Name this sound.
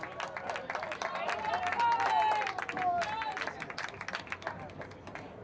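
voices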